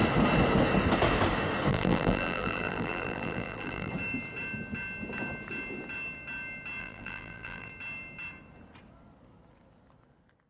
Sainte-Thérèse, QC, Canada - Heading for Montreal
Right beside the track. Recorder: Zoom H2N, dead cat, 4 channel mode. I was standing about 12 feet from the track.